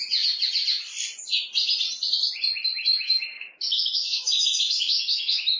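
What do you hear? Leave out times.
European goldfinch singing.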